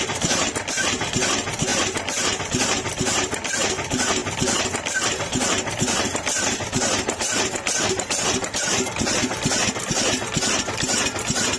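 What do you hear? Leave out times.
Old Ruston Hornsby diesel engine running steadily, with a continuous fast mechanical clatter.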